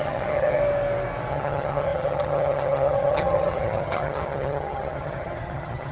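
Tractor diesel engine running with the PTO driving a pneumatic maize planter's blower fan, heard from inside the cab. The fan gives a steady whine that slides down in pitch between about three and a half and five and a half seconds in, over a low engine drone, with a few sharp clicks along the way.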